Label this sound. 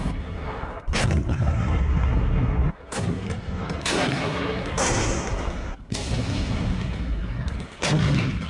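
artillery gun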